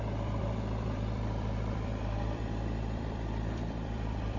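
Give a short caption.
Diesel engines of a JCB 3DX backhoe loader and a Massey Ferguson tractor running steadily.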